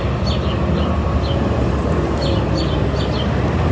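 Small birds chirping: short, quick chirps that slide downward, about two a second, over a steady low background rumble.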